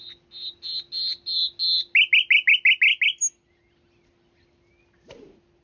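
Nightingale singing one phrase: six clear whistled notes, each louder than the last, then a fast run of about seven sharp down-slurred notes that ends a little over three seconds in. A short soft thump follows about five seconds in.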